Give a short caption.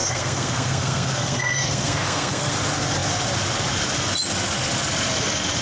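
A steady engine running nearby, a low hum under a constant hiss.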